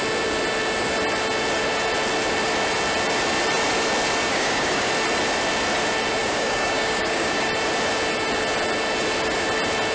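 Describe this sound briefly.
Wing Wing Z-84 flying wing in flight, heard from its onboard camera: the electric motor and pusher propeller whine at a steady pitch over a constant rush of air.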